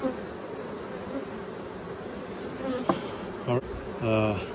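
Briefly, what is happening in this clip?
Honeybees of a strong colony humming steadily around an opened hive. A few brief louder sounds stand out over the hum.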